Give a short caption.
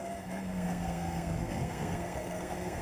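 Race car engine heard from inside an open cockpit on track. The revs rise and drop back again and again as the car accelerates, shifts gear and brakes through the corners.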